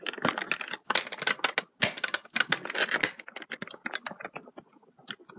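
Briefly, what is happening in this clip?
Light plastic clicks and taps from the Power Rangers Lightning Collection Master Morpher toy being handled while its power coin is changed.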